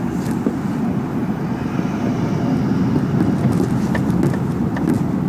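Steady low rumble of a car moving slowly in traffic, heard from inside the cabin. A few short, sharp clicks or knocks sound over it, the loudest about four seconds in.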